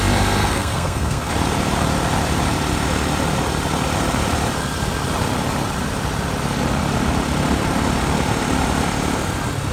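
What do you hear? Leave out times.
Motorcycle engine running steadily, with a steady rushing noise over it.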